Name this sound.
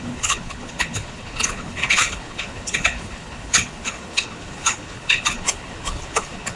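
laptop parts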